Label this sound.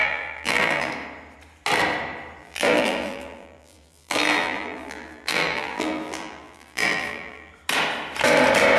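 plastic toys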